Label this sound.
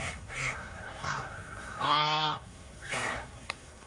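goose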